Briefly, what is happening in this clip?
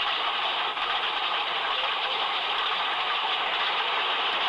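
Narrow-gauge steam train running, with a steady rattle of the coaches on the track.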